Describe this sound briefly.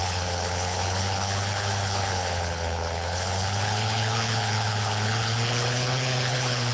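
Two-stroke chainsaw cutting through an ironbark log.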